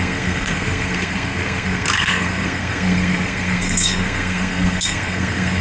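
Metal clinks as the sprockets and lockring tool of an 8-speed Shimano cassette are fitted onto a bicycle freehub. There is a quick cluster of clinks about two seconds in, then single clinks around four and five seconds, over a faint steady hum.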